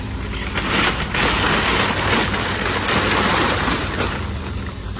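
Large metallised foil packing bag crinkling and crackling as it is pulled off a crated machine and bunched up.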